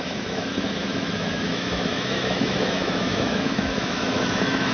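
Off-road vehicle engine running steadily, a continuous drone with a thin high whine over it, growing slightly louder near the end.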